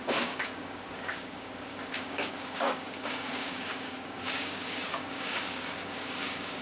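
Kitchen handling noises: a few sharp clacks, the loudest about two and a half seconds in, then a paper towel rubbing over the countertop, over a steady low hum.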